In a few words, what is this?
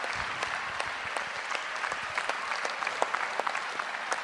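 applause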